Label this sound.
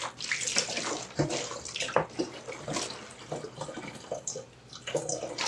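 pouring water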